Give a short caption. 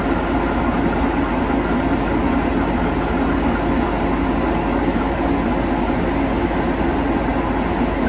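Steady mechanical hum with an even rush of air noise, unchanging throughout, like running fans or other room equipment.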